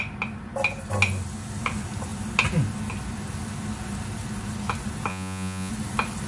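Chopped red onion sizzling in hot oil in a frying pan, with scattered sharp clicks of a wooden spatula scraping onion off a plate and tapping the pan.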